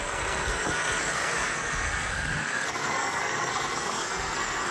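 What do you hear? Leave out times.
Traxxas TRX-4 scale RC crawler's electric motor and geared drivetrain running steadily as it drives, the sound changing abruptly a few times.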